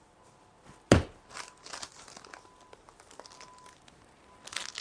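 A sharp knock about a second in, then faint rustles, and near the end loud crinkling of a plastic wrapper as a packaged suit-piece fabric is unwrapped.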